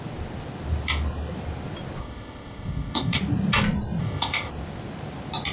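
Computer mouse clicking: about ten short, faint clicks from about a second in, several coming in quick pairs, as points are selected and dragged.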